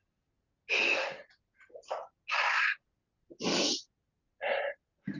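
A woman's short, forceful breaths with exertion during a plank-and-arabesque exercise, several sharp puffs of air about one a second.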